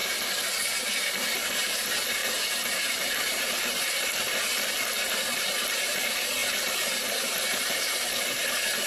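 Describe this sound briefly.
A spoon stirring food in a cooking pot.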